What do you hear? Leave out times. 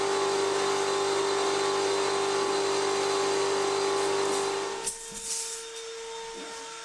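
Electra Beckum dust collector and an enclosed DIY CNC router running together, a steady machine drone with a constant pitched tone on top.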